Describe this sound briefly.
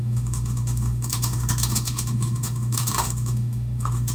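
Typing on a computer keyboard: quick runs of keystrokes broken by short pauses, over a steady low hum.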